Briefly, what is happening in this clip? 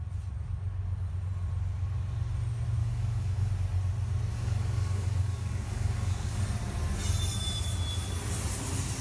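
Freight train led by CN diesel locomotives approaching and passing.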